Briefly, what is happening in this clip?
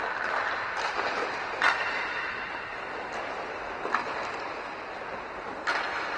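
Inline hockey practice: a steady rolling rumble of inline skate wheels on the rink floor.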